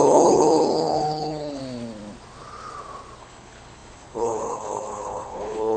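A person sitting in an ice bath groaning. The first groan is loud and breathy and falls in pitch over about two seconds. After a short pause a second drawn-out moan starts and rises in pitch.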